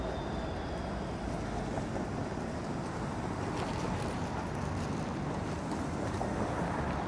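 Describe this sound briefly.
Steady city street traffic noise.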